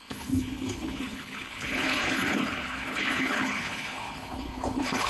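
Toilet flushing through a chrome flushometer valve: water rushes into the bowl starting suddenly about a third of a second in, and keeps going, loudest near the end.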